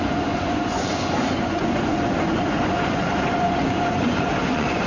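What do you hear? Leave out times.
Indian Railways WAP-7 electric locomotive passing close by, hauling a long train of passenger coaches: a steady rumble of steel wheels on rail.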